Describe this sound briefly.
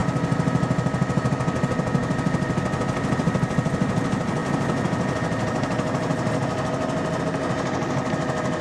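Helicopter in flight heard from inside the cabin: rapid, steady thumping of the rotor blades over a constant whine of several steady tones from the engine and drive.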